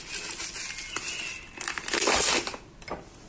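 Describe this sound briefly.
Plastic packet of oat bran crinkling as the bran is poured into a glass cup, a faint crackly rustle with small clicks.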